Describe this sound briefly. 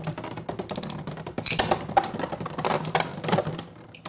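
Beyblade Burst spinning tops (Xcalius X3 and Dread Phoenix P4) clashing and skittering in a plastic stadium: rapid clattering clicks as they hit each other and the walls, thinning to lighter ticking as they slow.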